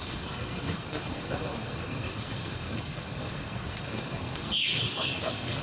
Tv. Primeira Brejinhos, Cruz das Almas - BA, 44380-000, Brasil - Frente ao Pavilhão CCAAB da UFRB
Captação realizada através do recurso de celular acoplado em lapela. Captação realizada em uma manhã ensolarada, período pandêmico, sem aulas regulares na UFRB.